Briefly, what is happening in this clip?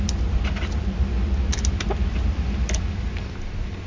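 Hand wire cutters snipping and handling thin insulated hookup wire, a series of short sharp clicks and snips.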